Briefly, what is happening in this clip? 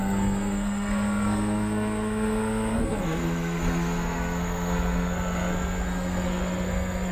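Spec Miata's four-cylinder engine heard from inside the cabin at sustained high revs on track.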